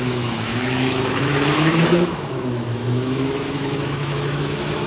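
Off-road 4x4 truck's engine revving hard as it drives into a muddy bog hole, the revs climbing to about two seconds in and then falling back.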